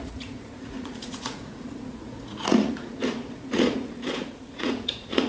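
Close-up chewing of a hard shortbread cookie studded with candy-coated milk chocolate. It is faint at first, then from about two and a half seconds in come about six loud crunches, roughly two a second.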